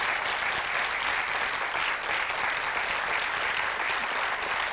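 Steady applause from a studio audience and the contestants, greeting the winner of the quiz.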